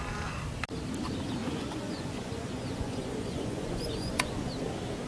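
Outdoor ambience: a short bleating animal call at the start, then, after a brief cut, many short high chirps of small birds over a low steady hum. A single sharp click comes about four seconds in.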